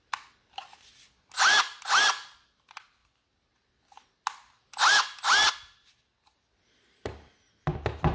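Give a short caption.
Milwaukee M12 FUEL PEX expansion tool run dry with no pipe on the head.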